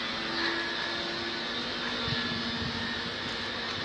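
Steady background noise with a faint low hum, and no distinct events.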